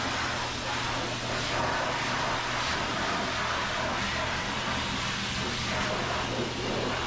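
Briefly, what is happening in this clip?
High-velocity pet dryer blowing air steadily through its hose onto a toy poodle puppy's wet coat.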